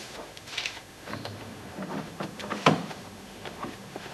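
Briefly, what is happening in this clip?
A door being handled and shut, with footsteps: a run of irregular knocks and clicks.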